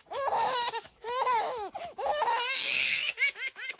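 A baby laughing in four or five fits of high-pitched belly laughter, with short breaks between them.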